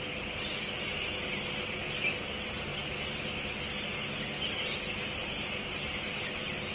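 The constant massed chatter of a large flock of broiler chickens about five weeks old, with a few single peeps standing out, over a steady low hum.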